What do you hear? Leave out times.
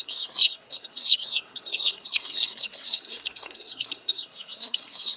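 A brood of young chicks peeping nonstop.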